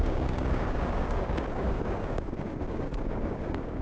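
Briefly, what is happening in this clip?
KTM Duke 390's single-cylinder engine pulling on the road.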